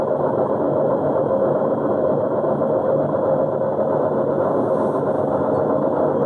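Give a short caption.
Beko front-loading washing machine running in test mode: a steady, loud rushing hum that goes on without a break.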